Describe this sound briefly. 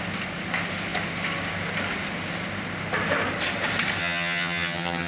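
Demolition in progress: a high-reach demolition excavator's diesel engine running steadily under a constant hiss of water spray, with scattered cracks and clatter of breaking concrete and falling debris.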